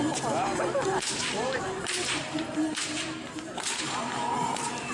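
Hungarian karikás ostor, a herdsman's bullwhip with a braided leather lash, being cracked repeatedly: six sharp cracks at about one a second.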